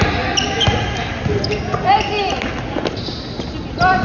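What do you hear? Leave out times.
A basketball bouncing on a wooden court floor during play, under voices of players and spectators calling out, in a large echoing hall.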